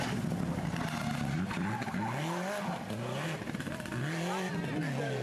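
Subaru Impreza Group N rally car's turbocharged flat-four engine at full throttle as it passes, rising in pitch and dropping back several times with quick gear changes, then holding a steadier note near the end.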